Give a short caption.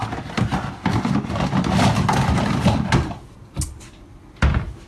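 Kitchen handling noise.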